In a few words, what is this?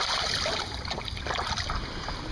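splashing water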